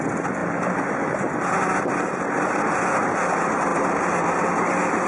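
Wind noise rushing over a bicycle-mounted camera's microphone while riding, over the steady sound of city car traffic, growing a little louder about a second in.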